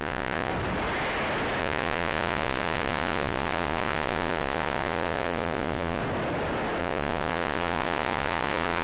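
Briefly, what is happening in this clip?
Steady rush of air over the onboard camera microphone of a Bixler FPV plane coming down, with no motor whine.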